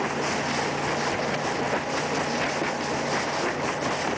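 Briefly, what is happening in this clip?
Jet boat's engine running at speed in a steady drone, with the rush of water past the hull.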